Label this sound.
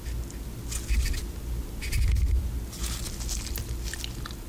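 handling noise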